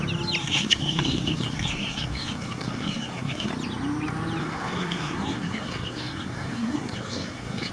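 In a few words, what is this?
chicks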